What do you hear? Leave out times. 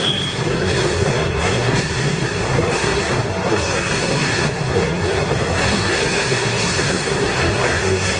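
Covered grain hopper cars of a freight train rolling past: a steady rumble of steel wheels on rail, repeated clicks as wheels cross rail joints, and high-pitched squeals that come and go.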